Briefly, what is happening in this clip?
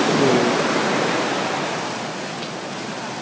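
Ocean surf washing onto a sandy beach.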